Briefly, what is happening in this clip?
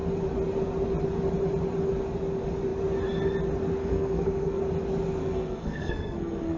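Tram-track sweeper truck running its sweeping and suction gear.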